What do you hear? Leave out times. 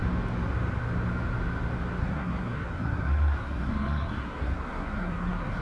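Residential room tone.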